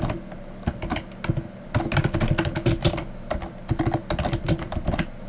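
Typing on a computer keyboard: quick, irregular key clicks in short runs, stopping a little before the end.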